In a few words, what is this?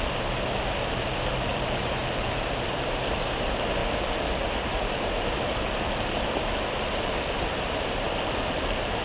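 ambient noise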